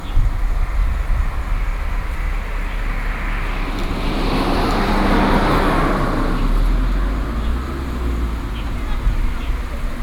Nanshan Rd., Manzhou Township - Beside a mountain road
Bird cry, Traffic sound, Beside a mountain road